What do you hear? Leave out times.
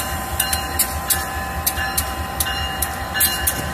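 A pair of GE AC44i diesel-electric locomotives rolls slowly past at close range while shunting, with a steady low engine rumble and a steady whine. Over it come frequent irregular sharp clicks and short squeaks from the wheels on the rails.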